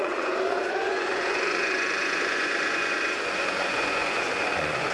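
ACRA-TURN gap-bed engine lathe spindle running at a high speed, a loud steady mechanical whirr with gear whine. The whine is still rising in pitch over the first second as the spindle finishes coming up to speed, then holds steady.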